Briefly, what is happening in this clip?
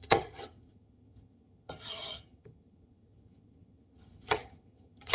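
Kitchen knife chopping a red onion on a wooden cutting board.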